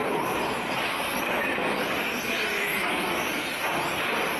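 Several 1/10 electric touring cars with 17.5-turn brushless motors whining around the track, their pitch rising and falling as they speed up and slow down. There are a few short knocks near the middle.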